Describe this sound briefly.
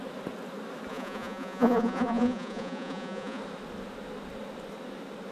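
Honeybees buzzing steadily over an open hive.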